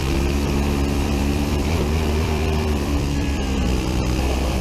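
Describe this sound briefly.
Biland SA250 four-stroke single-cylinder kart engine at racing speed, heard onboard: the revs climb steadily on each straight and drop off sharply into each corner, several times over.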